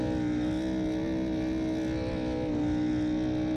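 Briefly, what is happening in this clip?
Open-header racing boat engine running hard, loud, with water and wind rushing past the hull.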